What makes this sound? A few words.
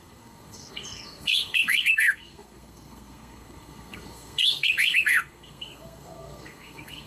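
bulbul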